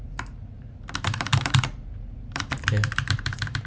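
Keys clicking on a computer keyboard: a single press, then two quick runs of rapid keystrokes.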